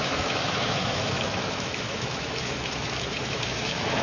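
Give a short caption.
Heavy rain pouring down steadily on leaves and pavement, a dense even hiss.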